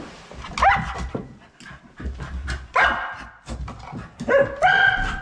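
A dog giving about four sharp, rising, yelping barks, excited by the yellow broom being brought out for his game.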